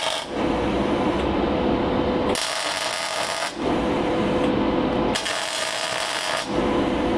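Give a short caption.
MIG welder laying tack welds on steel mounts.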